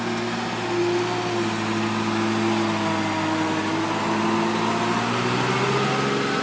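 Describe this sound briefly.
Diesel engines of heavy Tata goods trucks running as they drive on a dirt road, the engine note rising and falling.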